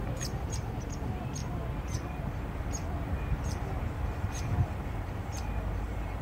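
Short, high-pitched chirps from a small animal, repeating irregularly about once or twice a second, over a low steady rumble.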